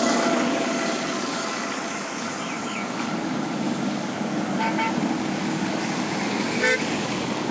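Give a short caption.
SANY motor grader's diesel engine running as it levels a crushed-stone road base.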